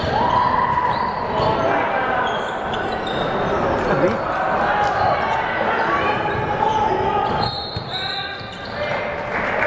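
Basketball game in a large gym: players and spectators calling out while a basketball bounces on the hardwood court, with sharp short knocks and the echo of the hall.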